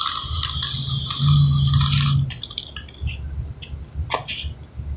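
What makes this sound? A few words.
spray can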